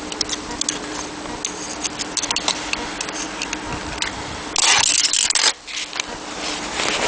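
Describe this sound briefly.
Handling sounds at a sewing machine: scattered light clicks and taps of fabric, metal and scissors.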